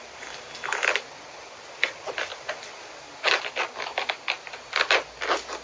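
Irregular scratchy rustling and clicks of kittens' claws catching on sweatpants fabric as they climb and paw, in short clusters with a dense run in the second half.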